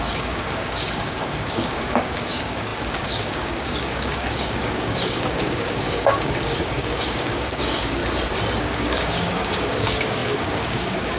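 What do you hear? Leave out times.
Chicken pieces deep-frying in a wok of hot oil: a steady sizzle with many small crackles and pops.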